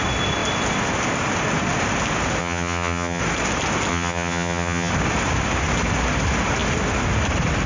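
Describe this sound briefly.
Heavy rain pouring down, a dense, steady hiss with scattered sharper ticks of drops striking nearby surfaces.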